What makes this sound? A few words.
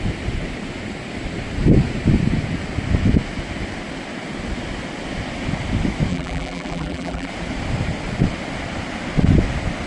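stream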